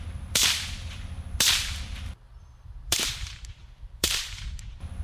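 Five supersonic 5.7x28mm rounds fired from a Ruger-57 pistol through a Dead Air Mask .22 rimfire suppressor, roughly a second apart: each a sharp suppressed crack with a short ringing tail. The listeners judge this can perhaps even hearing safe with supersonic ammunition.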